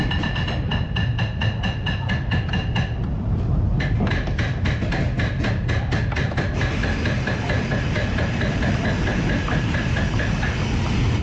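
Pneumatic impact wrench on a long extension hammering, running down the strut's top nut, each rapid blow ringing metallic. It runs in two spells with a short pause about three and a half seconds in, and the second spell speeds into a steady rattle before stopping near the end.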